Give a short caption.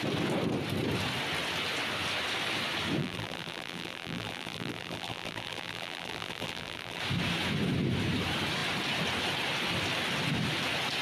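Heavy rain pouring onto corrugated tin roofs and a yard, a steady loud hiss. Short low rumbles come and go over it.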